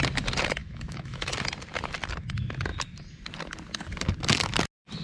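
Plastic bag of pre-cut salad crinkling as it is handled, loudest just after the start and again shortly before it cuts off about five seconds in.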